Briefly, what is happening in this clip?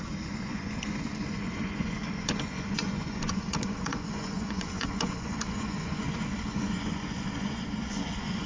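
Gas torch burner running steadily in a concrete-block firebox to light a wood fire.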